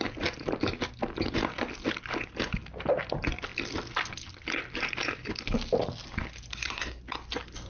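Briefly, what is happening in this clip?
Close-up crunching and chewing of sauce-glazed Korean fried chicken drumsticks dipped in cheese sauce: crisp bites and wet, sticky chewing run on without a break.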